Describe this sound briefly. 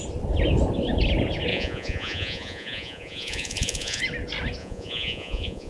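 Chorus of many birds chirping and calling over one another, with a faint steady hum underneath and low rumbling now and then.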